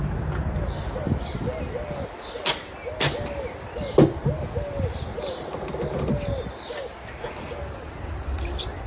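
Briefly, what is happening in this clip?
A few sharp clicks or clinks scattered through.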